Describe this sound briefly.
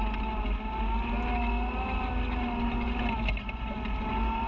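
Side-by-side UTV engine running under way on a dirt trail.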